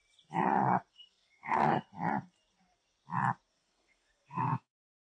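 Antelope calling: five short calls, each half a second or less, with the second and third close together.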